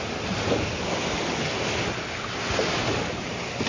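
Wind buffeting the microphone over choppy open water, with small waves lapping and a few faint splashes.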